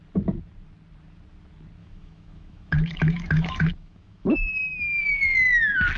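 A man drinking a glass of water with loud gurgling gulps. Midway a clear whistle slides down in pitch for about a second and a half, followed by more loud gurgling.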